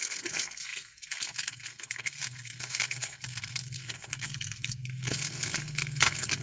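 Thin plastic wrapping crinkling and crackling as it is pulled off a battery charger by hand, in many small irregular crackles, with a low steady hum underneath.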